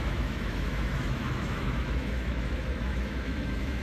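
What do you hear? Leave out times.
Steady rumbling noise of a vehicle on the move, even in level throughout.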